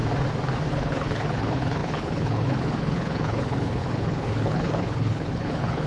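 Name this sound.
engine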